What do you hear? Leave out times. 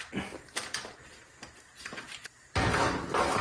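Plastic housing panels of a Briggs & Stratton Q6500 inverter generator being handled and fitted back on, first a few scattered clicks.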